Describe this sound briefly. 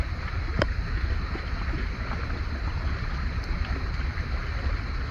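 Small waves lapping against a kayak hull as it drifts on a lake.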